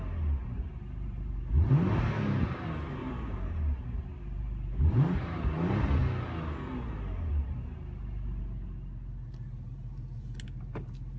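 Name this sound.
car engine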